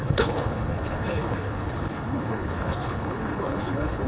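A single sharp, loud pop about half a second in: a baseball smacking into a leather glove, over a steady ballpark background with faint distant voices.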